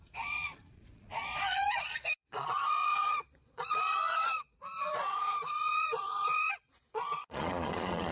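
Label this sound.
goose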